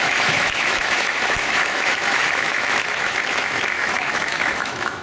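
Audience applauding, a dense patter of many hands clapping that thins and dies away near the end.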